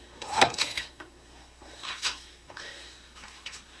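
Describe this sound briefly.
Irregular wooden scraping and light knocks as a thin wooden dowel is pushed and twisted into a 3/8-inch hole reamed through a wooden drill handle, test-fitting the plug.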